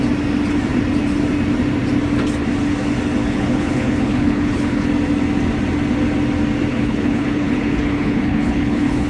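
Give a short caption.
Cat 320 excavator's diesel engine running steadily under load, heard from inside the cab, while the boom and bucket dig and dump dirt.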